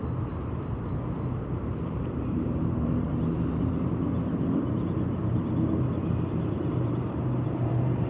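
Steady low rumble of wind on the microphone over choppy water, with a faint low hum underneath.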